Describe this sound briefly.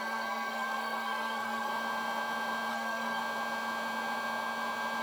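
Handheld electric heat gun running steadily, its fan blowing with a constant hum and whine, aimed at a lithium battery's temperature sensor to heat it.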